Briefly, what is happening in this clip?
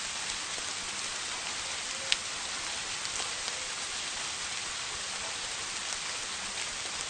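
Steady rain falling, an even hiss strongest in the upper range.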